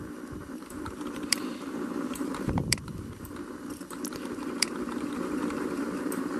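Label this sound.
computer mouse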